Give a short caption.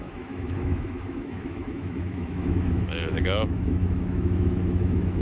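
Steady low drone of ship's diesel machinery under wind noise.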